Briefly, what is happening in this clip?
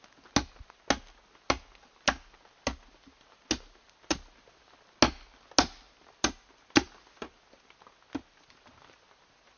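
Machete chopping into green bamboo.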